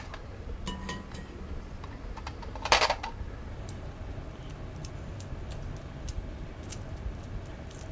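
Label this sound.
skimmer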